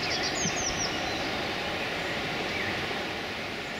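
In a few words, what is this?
songbirds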